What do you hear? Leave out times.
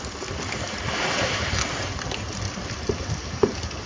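Pages of a stamp album burning, paper and card crackling faintly with scattered small pops and a few louder rushing swells as the flames flare.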